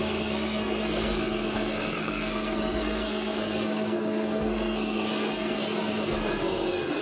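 Woodworking planer machine running, with a grinding wheel on its spindle grinding steel as a planer blade is sharpened: a steady motor hum under a grinding hiss. One steady hum tone stops about six and a half seconds in.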